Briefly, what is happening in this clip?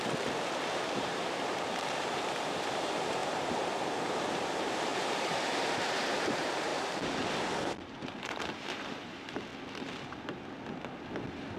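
Heavy surf breaking in a typhoon together with strong wind, a loud, steady wash of noise.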